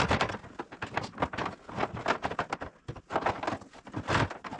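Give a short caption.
Irregular clattering, clinks and knocks of hand tools and metal parts as an old Warn ProVantage winch is unbolted and pulled out from the front of a UTV.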